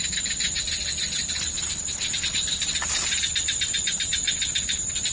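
Night insects calling: a steady high-pitched whine with rapid, evenly pulsed chirping underneath, and one brief noise about two and a half seconds in.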